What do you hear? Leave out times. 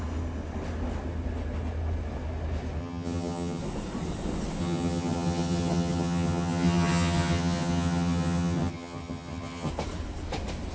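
Diesel multiple unit train running at speed, heard from an open doorway: a steady rumble with the clickety-clack of wheels over rail joints.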